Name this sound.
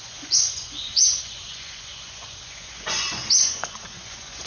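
bird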